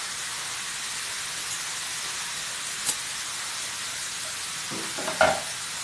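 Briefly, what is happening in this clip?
Gram-flour sev deep-frying in hot oil in a shallow frying pan: a steady sizzle, with a few sharp clicks now and then.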